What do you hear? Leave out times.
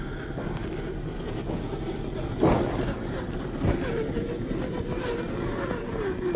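Reely Free Men 1:10 RC rock crawler's electric motor and gear drive whining as it crawls over rocks, the pitch wavering up and down with the throttle.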